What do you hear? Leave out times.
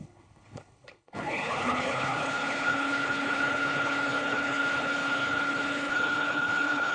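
An electric kitchen mixer's motor kneading bread dough.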